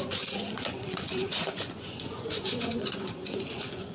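A hand mashing and squeezing boiled potato chunks with chopped onion and spices in a bowl: soft, irregular squishing with quick crackly clicks.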